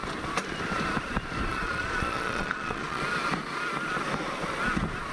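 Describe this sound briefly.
Mountain bike rolling over a dirt forest trail.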